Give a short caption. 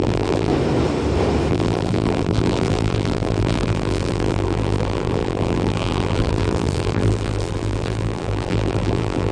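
R62 subway car running through the tunnel and slowing into a station, heard from inside the car: a steady rumble of wheels on the rails that gradually gets quieter.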